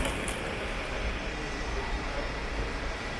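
Steady background traffic noise with a low rumble from cars moving and idling nearby.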